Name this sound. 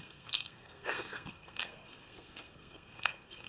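chewing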